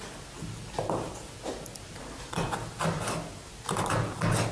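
Kitchen knife cutting through kohlrabi and knocking on a wooden cutting board: about half a dozen faint, irregular chops.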